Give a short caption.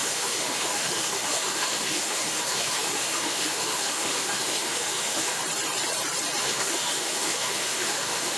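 Rain falling steadily on a tiled roof: an even, unbroken hiss of many drops.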